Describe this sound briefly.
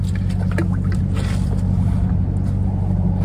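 Stick-welding arc from a 3/32 7018 electrode crackling and hissing over a steady low engine hum.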